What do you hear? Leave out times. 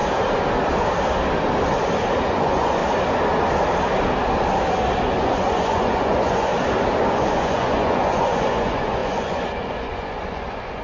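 Freight train of covered box wagons passing at speed: loud rolling noise with a regular clickety-clack of wheels.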